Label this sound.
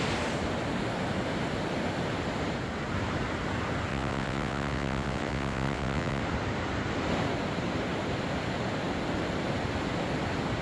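river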